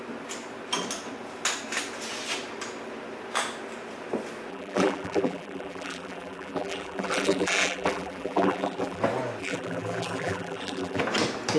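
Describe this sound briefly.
Scattered clicks, knocks and clatter of hand tools and parts being handled over a steady low shop background, including an air impact wrench being set down.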